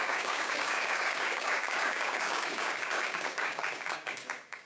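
Audience applauding, the clapping thinning into a few scattered claps and dying away near the end.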